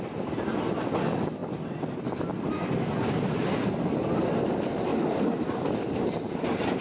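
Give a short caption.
Passenger train running on the rails: a steady rumble and rattle of the coach with the wheels clacking over the rail joints, heard through an open coach window.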